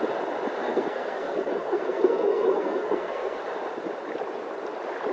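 Shallow sea water washing and splashing around rocks as small waves break, a steady rushing that swells a little about halfway through.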